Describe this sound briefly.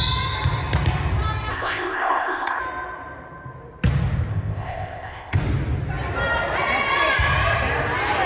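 Volleyball rally: sharp smacks of the ball being served, struck and hitting the hardwood floor.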